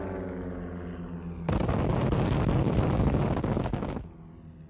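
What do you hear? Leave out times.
A propeller aircraft's engine droning as it passes, its pitch slowly falling.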